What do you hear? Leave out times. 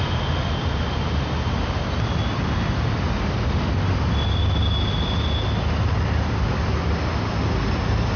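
Steady low rumble of distant road traffic, with a few faint high bird chirps here and there.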